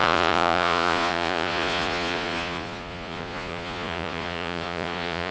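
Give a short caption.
Model railway coaches running past close by on OO gauge track.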